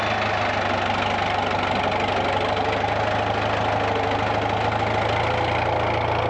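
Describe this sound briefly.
Tractor engine running steadily with a low, even hum.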